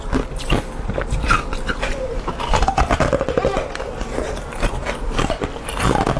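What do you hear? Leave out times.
Close-miked biting and crunching of a piece of coloured ice.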